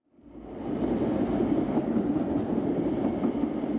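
Train running on rails: a steady noise of wheels and cars on the track that fades in over the first second.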